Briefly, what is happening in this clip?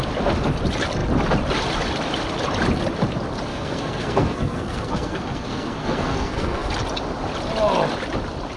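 Wind buffeting the microphone over the wash of a choppy, swelly sea around a small boat, the noise rising and falling in gusts.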